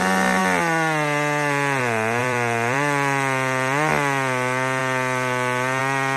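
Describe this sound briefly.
Husqvarna chainsaw at full throttle cutting through a large stump, the engine pitch sagging and recovering several times as it loads up in the cut.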